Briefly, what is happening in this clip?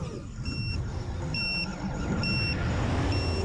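FPV racing drone's motors and props. The whine drops sharply as the throttle is cut, giving way to a rushing sound.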